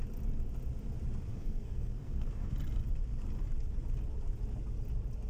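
Steady low rumble inside a moving car: engine and tyres running on a torn-up, unpaved road surface.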